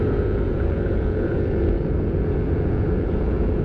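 Motor scooter cruising at steady speed. Its engine hum is half-buried under loud wind rumble on the microphone.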